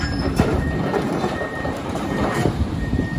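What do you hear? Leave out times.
Komatsu hydraulic excavator running steadily while its demolition grapple tears into the building, with repeated crashes and clanks of metal and debris.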